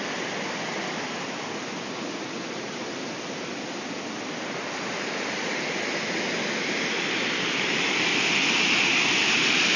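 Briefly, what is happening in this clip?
Wadsworth Falls, a waterfall pouring into a foaming pool.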